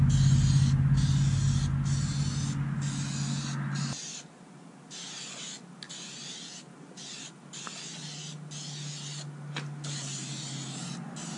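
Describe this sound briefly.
Aerosol can of vinyl and fabric dye spraying onto a leather car seat in short hissing bursts with brief pauses.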